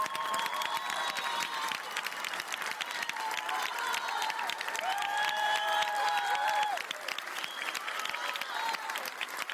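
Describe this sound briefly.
Audience applauding in a school auditorium, a dense steady clapping with scattered shouted calls and whoops over it.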